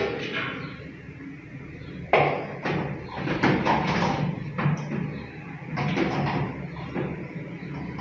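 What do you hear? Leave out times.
Knocks, scrapes and rattles of a ceiling fan's canopy and motor housing being handled and fitted at the ceiling: a string of sharp knocks spread out over the time.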